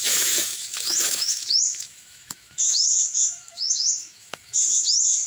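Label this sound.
bird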